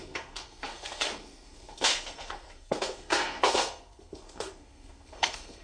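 Footsteps crunching and scuffing over broken wooden boards and debris, an uneven run of steps with the heaviest crunches about one and a half and three seconds in.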